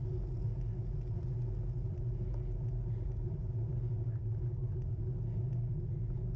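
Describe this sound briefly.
Wind rumbling over the microphone of a camera mounted on a moving road bike, with a steady hum from riding on asphalt underneath.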